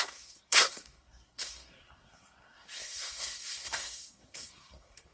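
Wet mortar being scooped by a gloved hand from a bucket and packed into a cloth piping bag. There are two sharp wet scrapes in the first second and another a little later, then a longer rustling scrape as the bag is filled.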